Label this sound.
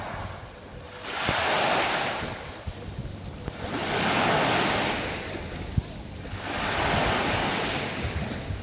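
sea waves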